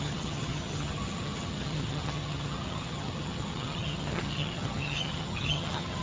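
Forest ambience: a steady, high insect drone, with a few short bird chirps in the middle and a couple of faint clicks.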